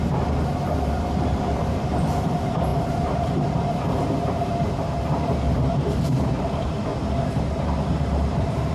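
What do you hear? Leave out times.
Kawasaki C151 metro train running at speed, heard from inside the car.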